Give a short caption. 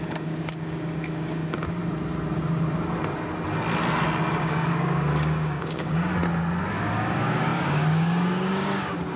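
Range Rover engine running steadily while driving through deep snow.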